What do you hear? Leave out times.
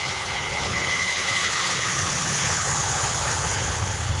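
Airbus A319 twin jet engines at takeoff power as the airliner rolls past and climbs away.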